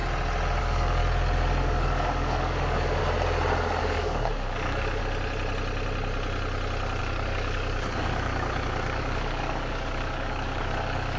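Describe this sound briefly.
Ford New Holland TN65 tractor's diesel engine running as the tractor drives over gravel, its pitch shifting a few times.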